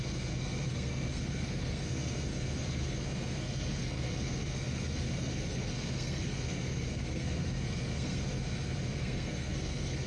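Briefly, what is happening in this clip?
A 1996 bucket truck's engine running steadily, as it does while driving the boom hydraulics.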